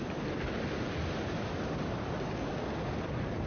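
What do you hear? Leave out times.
Ocean surf churning against the rocks below, with wind buffeting the microphone.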